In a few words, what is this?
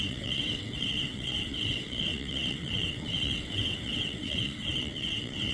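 cricket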